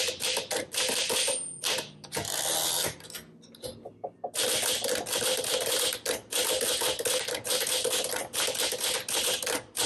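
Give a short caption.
1953 Smith Corona Super manual typewriter being typed on: quick runs of key and typebar clacks against the platen, broken by a few short pauses.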